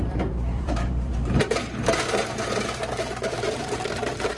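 Ice cubes pouring out of an ice dispenser's chute into a plastic food pan. A knock as the pan is set under the chute, then a dense rattle of ice starting about one and a half seconds in.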